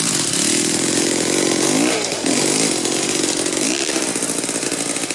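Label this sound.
dirt bike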